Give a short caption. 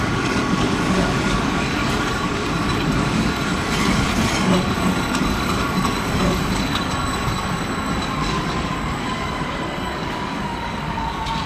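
WESTbahn Stadler KISS double-deck electric multiple unit pulling out and moving off.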